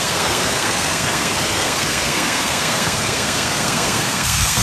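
Steady rushing of Tumalog Falls' water, an even hiss with no change in level. Near the end, wind begins buffeting the microphone in low rumbling gusts.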